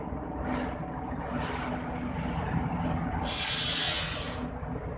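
Steady low rumble of running machinery, with a loud hiss lasting about a second, about three and a half seconds in.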